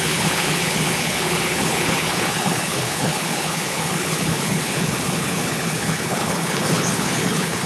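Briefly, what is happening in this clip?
A Scania N230UB single-deck bus on the move, heard from on board: a steady engine drone with road noise.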